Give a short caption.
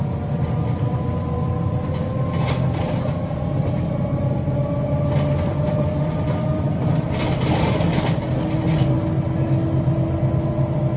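MAN 18.280 city bus under way.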